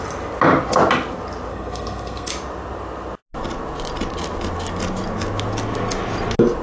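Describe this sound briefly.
The small spring-loaded scissors of a Victorinox Swiss Army knife, worked one-handed, snipping through a strip of first-aid dressing material.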